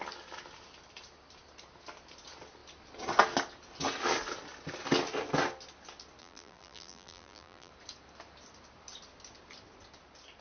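Footsteps and small knocks on a gritty floor, loudest in a cluster from about three to five seconds in, then scattered light clicks.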